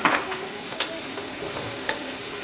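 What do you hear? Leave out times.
Peas, onion and freshly added green beans sizzling in oil in a metal pot while a wooden spatula stirs them, with a few sharper scrapes of the spatula against the pot.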